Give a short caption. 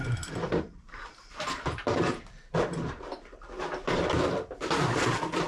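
Handling noises at a shower valve.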